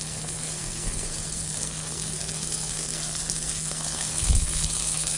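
Breadcrumb-coated fish pieces frying in hot oil in a pan, a steady quiet sizzle, with a soft low thump about four seconds in.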